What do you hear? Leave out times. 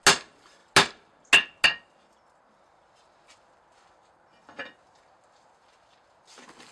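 Hand hammer striking red-hot leaf-spring steel on an anvil.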